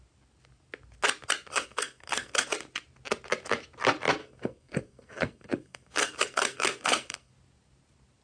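A filled latex balloon squeezed and rubbed in the hands: a rapid series of sharp rubbery crackling strokes, about four or five a second, in three runs, stopping about seven seconds in.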